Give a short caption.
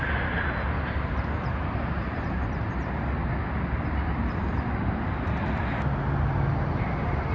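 Steady rumble of traffic on the elevated freeways overhead, an even low noise with no break.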